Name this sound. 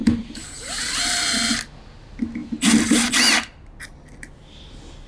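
power drill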